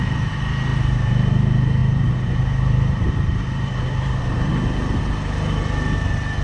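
Motorcycle engine running steadily at low road speed, its note swelling slightly about half a second in, with a faint steady high whine above it.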